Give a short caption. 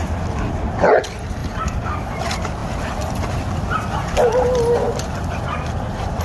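Dogs play-fighting.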